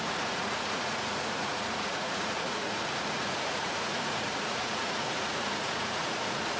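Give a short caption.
A small fishing boat running at speed: the wake churning and spraying behind the stern, a steady rush of water over a low, even engine hum.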